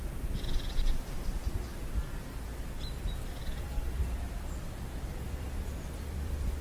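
Outdoor ambience on an open hillside: a low, gusty wind rumble on the microphone, with short chattering bird calls about half a second in and again around two and a half seconds in.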